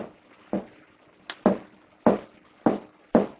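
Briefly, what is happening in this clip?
A word being handwritten on a board.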